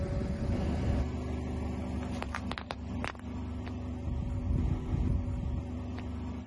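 A car tyre rolling onto a wrapped pack of biscuits, which crunches under it for a moment at the start, over the car's steady engine running. About two seconds in come a few sharp cracks as toothpaste tubes are crushed, with another crack near the end.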